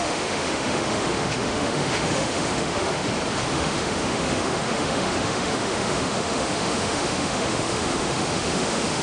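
Waterfall and white-water rapids on a mountain river, rushing steadily and loudly.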